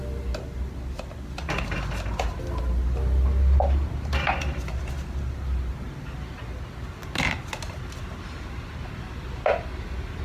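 Thin plastic of a cut soda bottle crackling and clicking as it is turned by hand over a low gas-stove flame and warps in the heat, with a few sharp crackles, the loudest about seven and a half and nine and a half seconds in.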